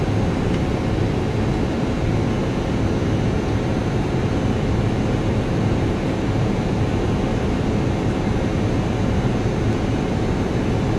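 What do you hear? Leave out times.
Steady rumble of engines and rushing air inside an airliner's cabin in flight.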